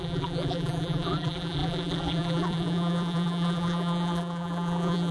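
Dodge 2500 turbo-diesel pickup pulling a sled under full load, the engine held at high revs in a steady drone.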